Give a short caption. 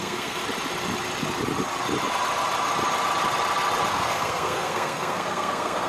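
A 2014 Hyundai Avante MD's engine idling steadily, heard under the open bonnet.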